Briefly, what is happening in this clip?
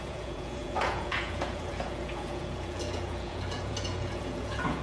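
A kitchen knife and spatula clicking and scraping against a plastic bowl while boiled potatoes are chopped and mixed for potato salad, a few scattered clicks over a steady background hum.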